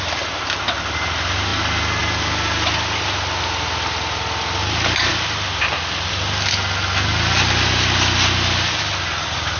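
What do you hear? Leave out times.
Jeep Wrangler engine crawling in low gear over rough trail, its revs swelling and falling in repeated bursts of throttle.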